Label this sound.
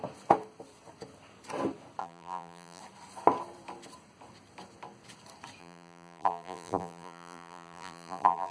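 hammer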